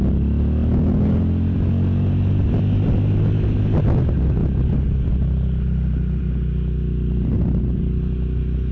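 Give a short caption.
Motorcycle engine running while ridden, heard from the rider's position; its note rises and falls with the throttle and gear changes.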